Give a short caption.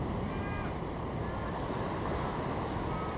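Sea surf washing, with wind buffeting the microphone.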